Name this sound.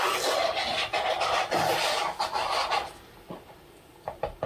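paint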